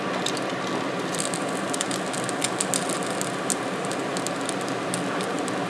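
Pierogi pan-frying in hot olive oil: a steady sizzle with frequent small crackling pops as they crisp and brown.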